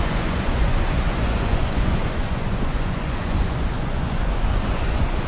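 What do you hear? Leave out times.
Steady wash of ocean surf breaking on a beach, with wind buffeting the microphone as a low rumble.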